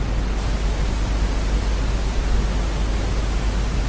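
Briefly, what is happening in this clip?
Steady hiss with a low hum underneath: the background noise of the recording, with no other sound.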